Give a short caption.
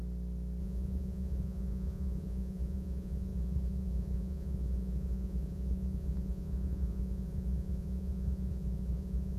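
Steady low electrical hum made of several constant tones and nothing else, typical of mains hum on an audio line.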